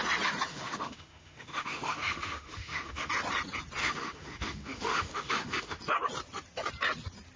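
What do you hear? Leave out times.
A husky-type dog whining and yipping in two stretches with a short lull between, while it faces off with monkeys.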